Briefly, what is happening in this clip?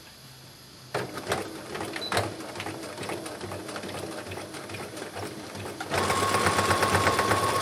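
Domestic sewing machine stitching a hem through folded fabric.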